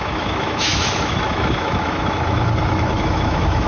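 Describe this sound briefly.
DAF XF 105.460 tractor unit's 12.9-litre PACCAR MX six-cylinder diesel idling steadily.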